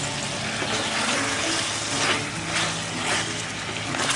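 Chicken curry sizzling and bubbling in a metal pot, with a few scrapes of a spatula stirring it.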